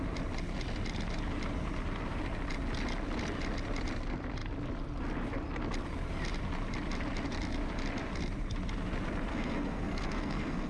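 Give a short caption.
Mountain bike descending a dirt trail: steady wind rush on the microphone, with frequent rattles and knocks from the bike over rough ground.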